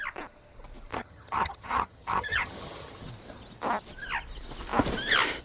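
Bird chicks in a nest squeaking: a string of short, high calls, several sliding down in pitch, the loudest ones near the end.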